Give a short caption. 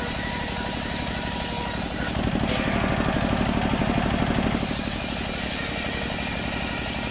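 Table circular saw ripping waru planks, its blade belt-driven by a stationary engine that chugs steadily throughout.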